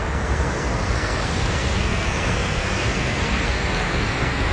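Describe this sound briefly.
Steady outdoor rumble of background noise, strongest in the low end, with no distinct events.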